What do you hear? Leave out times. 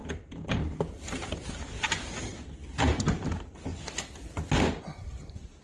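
Hard plastic Ryobi LINK modular tool boxes being handled, knocked and pressed together in attempts to lock a small box onto the stack.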